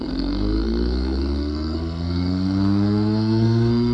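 Hard drive with a physically damaged disk assembly, its spindle motor spinning up: a whine that rises in pitch and settles to a steady tone about three seconds in.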